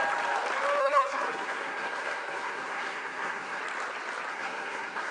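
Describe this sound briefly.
Crowd applauding.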